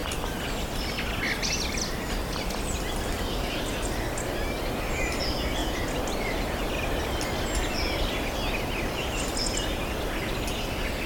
Forest near the house. MIX PRE 6 II, Haun MBP with cardio capsules ORTF. Sun after the rain.
12 March, ~08:00